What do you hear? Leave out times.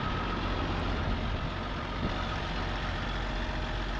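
Steady diesel engine running. For most of it, this is a Case IH Steiger 9350 articulated four-wheel-drive tractor pulling a cultivator across a field.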